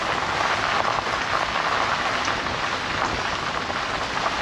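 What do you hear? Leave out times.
Suzuki Every kei van driving up a wet gravel forest road: a steady rush of tyre and road noise with dense small crackles of gravel and water.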